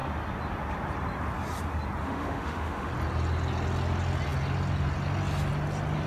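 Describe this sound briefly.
Low, steady engine drone.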